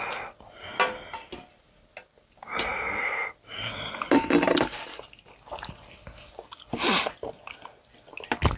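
Someone eating oyster and radish soup: chewing and breathing, with a few sharp knocks of a wooden spoon against stainless-steel pot and bowl, the loudest cluster about halfway through.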